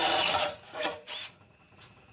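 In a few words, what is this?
cordless drill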